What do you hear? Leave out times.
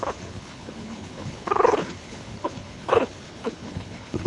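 Tiny chihuahua puppy growling and yipping angrily in short, irregular bursts as it is handled.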